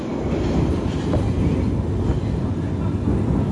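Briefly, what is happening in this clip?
London Underground Piccadilly line tube train (1973 Stock) rumbling loudly into a deep-level station platform.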